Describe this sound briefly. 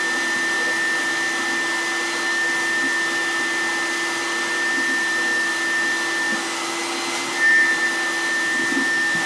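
Lowe's BucketMax shop vacuum switched on and running steadily, its motor making a steady high whine, drawing air through an Oneida Dust Deputy cyclone separator.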